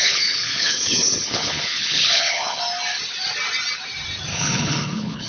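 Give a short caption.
Electric angle grinder cutting into the steel Vespa body.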